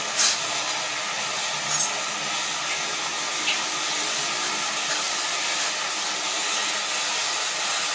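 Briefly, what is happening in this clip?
Handheld gas torch burning with a steady hiss as it scorches the wood.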